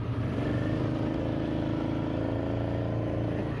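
Utility vehicle's engine running steadily as it drives along, a continuous even drone.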